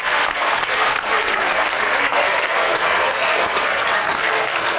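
Crowd applauding, a dense steady clapping of many hands.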